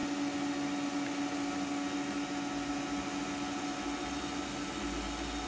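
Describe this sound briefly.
Electric stand mixer's motor running at high speed, its whisk beating eggs and sugar into a foam for sponge cake: a steady motor hum.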